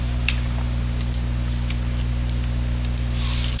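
A few faint, scattered clicks at a computer over a steady low hum.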